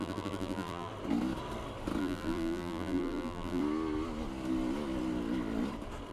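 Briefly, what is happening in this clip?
2021 Husqvarna TE250i dirt bike's fuel-injected two-stroke single-cylinder engine running under load while being ridden, its revs rising and falling again and again.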